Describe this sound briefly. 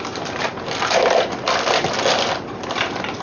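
Clear plastic bag crinkling and rustling in irregular bursts as it is pulled off a hard black plastic food processor part, with an occasional light knock.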